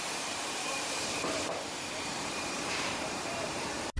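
A steady machine hiss with a faint high whine running through it, swelling slightly, with two small knocks about one and a half seconds in.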